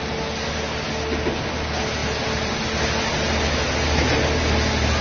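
Diesel engine of a concrete pump running steadily: a low drone with a thin whine above it, getting a little louder about halfway through.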